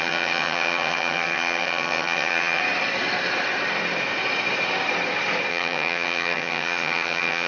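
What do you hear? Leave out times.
Old belt-driven clog-copying machine (klompenmachine) running steadily, its rotating cutter carving a wooden clog from a pattern clog, with a steady high whine over machinery clatter.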